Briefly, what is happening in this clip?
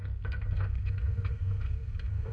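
Ford 7000 tractor's four-cylinder diesel engine running as it tows an empty farm trailer, under a steady deep rumble from the trailer. The trailer body gives about five loud bangs over bumps.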